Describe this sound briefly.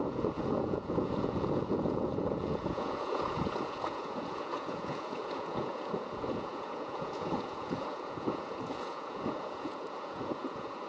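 River water rushing and splashing around a moving boat, with wind buffeting the microphone.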